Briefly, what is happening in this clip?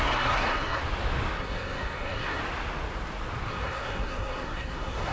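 Wind buffeting the microphone over the rush of skis sliding and scraping on firm snow.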